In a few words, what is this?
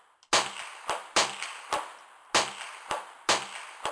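rifle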